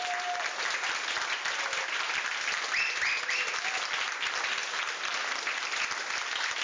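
Audience applauding loudly and steadily, with three short high calls from the crowd about three seconds in.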